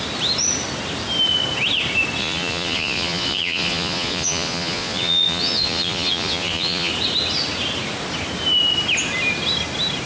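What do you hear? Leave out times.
Wild birds calling and singing: a busy chorus of short overlapping chirps, slurred notes and whistles over a faint background hiss.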